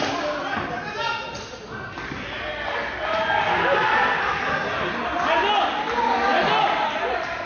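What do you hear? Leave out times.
Players calling and shouting to each other in a large echoing hall during an indoor cricket match, with several sharp knocks and thuds of the ball off the bat, the floor and the netting.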